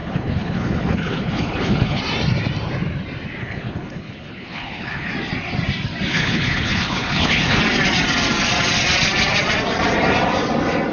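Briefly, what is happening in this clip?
Twin Kingtech K210 gas turbines of a giant-scale RC F-14 Tomcat jet running at flight power as it flies around overhead.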